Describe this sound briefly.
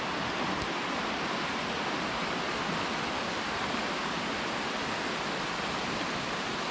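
Steady, even rushing hiss of rain and running water.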